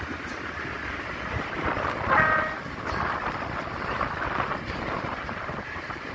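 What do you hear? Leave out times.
EMD GL18B diesel locomotive running along the line.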